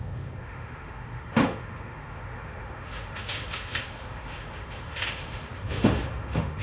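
Scattered clicks and knocks from handling a portable jump starter's clamps and cable at a car battery, with one sharp click about one and a half seconds in and a louder knock near the end. A low hum stops about half a second in.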